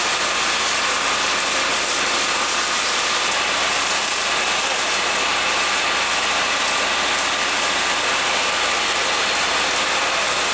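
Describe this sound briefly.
A fire engine's engine runs steadily to drive the pump, under a constant rush of noise.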